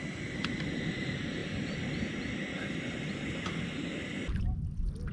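Steady hiss of a lit camp stove burner under a wire bagel toaster, with a faint high steady tone and a few light clicks. About four seconds in, it gives way to a low rumble of wind on the microphone out on the lake.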